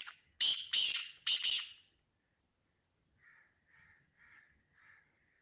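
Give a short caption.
Black francolin giving its loud, harsh call.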